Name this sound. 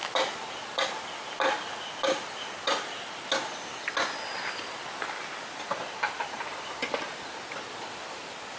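machete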